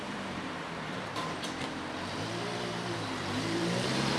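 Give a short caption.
City street traffic: cars driving past on a wet road.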